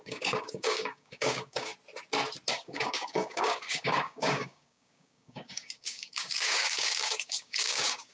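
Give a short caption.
Upper Deck Artifacts hockey card packs and their cardboard box being handled.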